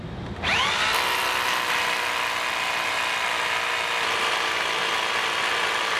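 Corded rotary hammer drilling an anchor hole into a concrete slab with a masonry bit. The motor spins up with a rising whine a little under a second in, runs steadily while drilling, and winds down near the end.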